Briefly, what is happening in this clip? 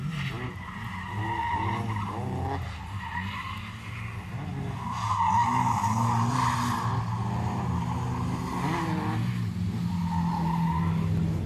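Car engine revving up and down over and over as it is driven hard through a tight cone slalom, with brief tire squeals now and then in the turns.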